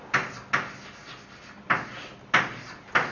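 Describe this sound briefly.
Writing on a board.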